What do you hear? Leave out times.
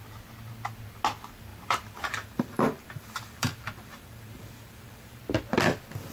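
Scattered light clicks and knocks of a screwdriver working the screws and plastic back cover of a solar motion LED light, with the cover being handled and lifted off.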